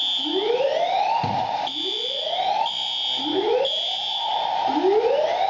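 Fire alarm sounders of an FM200 fire-suppression system sounding during a test. A rising sweeping tone repeats about every one and a half seconds over a high-pitched pulsing beep that comes about once a second.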